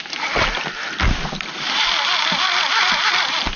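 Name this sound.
fishing reel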